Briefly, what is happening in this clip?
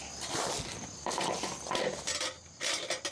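Irregular knocks, clinks and clatters of hard objects being handled and set down.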